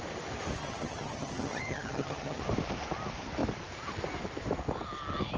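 Ocean surf washing on the beach under strong wind, with gusts buffeting the microphone in a heavy low rumble.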